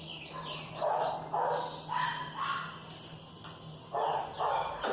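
A dog barking in short pairs, about seven barks, with a sharp knock near the end.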